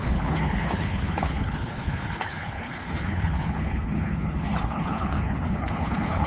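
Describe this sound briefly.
Road traffic on the highway bridge alongside.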